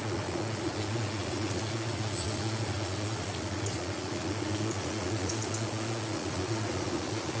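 Chicken patties shallow-frying in hot oil: a steady sizzle and bubbling, over a steady low hum.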